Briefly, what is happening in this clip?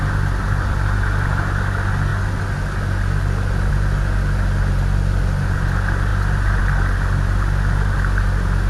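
Small boat's outboard motor running at a steady speed: a constant low drone with an even hiss over it.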